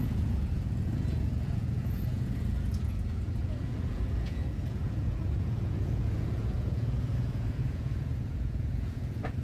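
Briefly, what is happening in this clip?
Street-market ambience dominated by motorbike and scooter traffic, a steady low hum of engines passing along the street.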